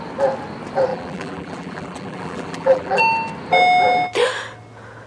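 Two-note doorbell chime, a higher note then a lower a half, about two and a half seconds in.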